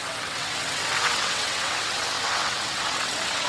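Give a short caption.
Light aircraft's piston engine and propeller running steadily.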